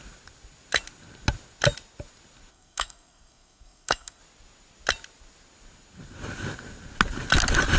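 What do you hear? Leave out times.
Movement noise from a paintball player and gear on straw-covered ground: rustling, scuffing and clattering with many sharp knocks.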